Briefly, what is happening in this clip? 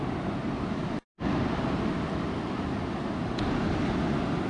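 Steady rush of a rain-swollen stream and waterfall, a continuous noise without let-up, broken by three brief silent dropouts.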